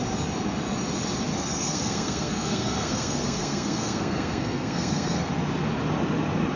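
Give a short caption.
Fire rescue truck's siren wailing in slow rises and falls, with blasts of its air horns, heard over city traffic.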